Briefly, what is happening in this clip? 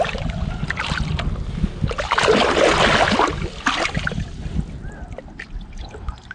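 Water splashing as a hooked trout thrashes at the surface and is drawn into a landing net.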